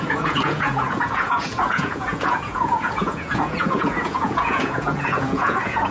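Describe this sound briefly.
A large flock of six-week-old broiler chickens clucking and chirping, with many short calls overlapping into a continuous chatter.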